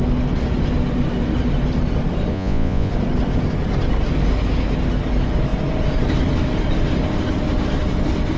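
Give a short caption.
On-board sound of a Scania K310UD double-decker bus under way in Drive: its Scania DC9 five-cylinder diesel and ZF six-speed automatic gearbox running steadily. Body rattles and road noise run throughout, with a few louder knocks.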